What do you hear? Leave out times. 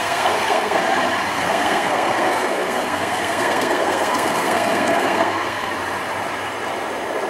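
Alstom Citadis Dualis tram-trains going by on the electric line, with a steady motor whine and the clack of wheels over rail joints.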